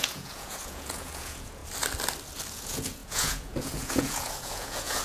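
Cling film crinkling and crackling in irregular bursts as hands fold it around a disc of shortcrust pastry dough and press it flat.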